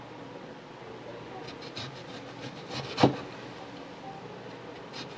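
A VG10 Damascus-steel chef knife slicing through an orange, with a few faint crisp cuts through the peel and then one sharp knock as the blade meets the wooden cutting board about three seconds in.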